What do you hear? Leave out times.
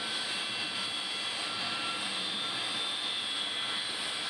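Boeing 737 jet airliner's twin jet engines running at taxi power: a steady, loud whine of several high tones over a rushing hiss as the aircraft taxis.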